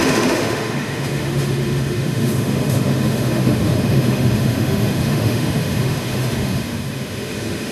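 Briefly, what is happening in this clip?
Metal lathe running, its tool cutting inside the centre bore of a truck axle shaft flange held in a four-jaw chuck: a steady machine drone with a whine of gears.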